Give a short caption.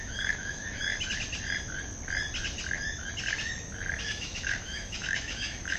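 Keel-billed toucans calling.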